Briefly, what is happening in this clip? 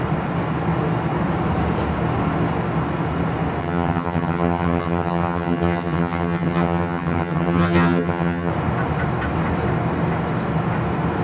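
Class 139 electric locomotive running along the line, heard from its cab.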